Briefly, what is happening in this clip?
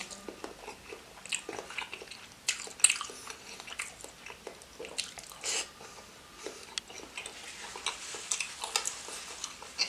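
Close-miked eating sounds: a man biting and chewing mouthfuls of meat-filled bakso meatball and noodles in spicy soup, with many short wet mouth clicks and smacks.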